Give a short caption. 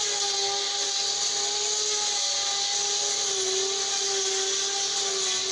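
Electric angle grinder driving a brush cutter blade on a long bar, running at high speed and cutting grass: a steady high whine with a bright hiss that wavers slightly in pitch as the blade takes the grass.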